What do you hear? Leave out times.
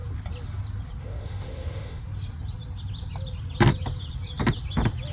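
Birds chirping over a steady low rumble.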